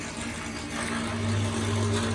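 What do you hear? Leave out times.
Bench drill press motor running with a steady hum as the bit bores into a workpiece during pliers making.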